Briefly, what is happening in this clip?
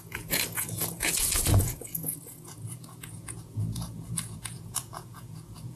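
A baby rabbit is crunching and chewing raw carrot close to the microphone.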